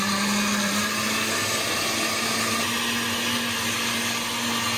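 Oster BLSTKAG-BPB 800-watt blender blending milk, bananas and sugar in its glass jar on speed 2. The motor runs steadily, its pitch stepping up slightly about a second in, then is switched off near the end and winds down.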